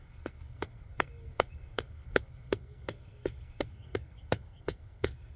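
A tent stake being pounded into the ground: a steady run of about fifteen evenly spaced knocks, nearly three a second, starting about half a second in.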